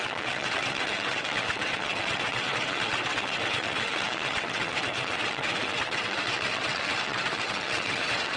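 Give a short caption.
Case 20-40 tractor's two-cylinder opposed engine running steadily with a busy mechanical clatter.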